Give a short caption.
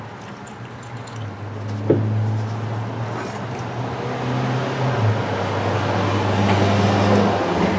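Sharp clicks and taps of hands working a wire and a plastic crimp connector.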